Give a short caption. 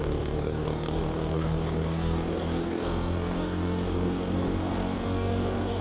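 Go-kart engine heard onboard, its note falling and rising as the revs change through the corners.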